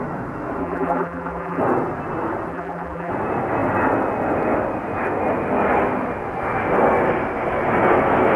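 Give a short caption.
Twin-engine jet airliner passing overhead.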